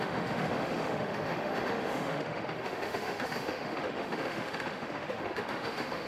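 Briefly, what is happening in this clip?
Diesel freight train passing close by.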